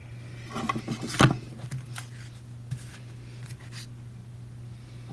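A cardboard prop skull being handled: scattered rustles and light taps, the sharpest about one and a half seconds in, then a few more taps near the end as it is set down on a wooden desk.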